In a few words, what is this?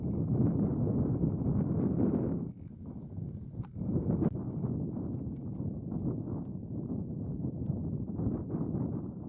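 rifle shot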